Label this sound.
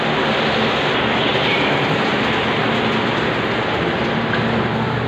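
background noise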